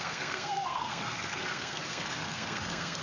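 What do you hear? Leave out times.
Steady rush of running water in a baby's bath.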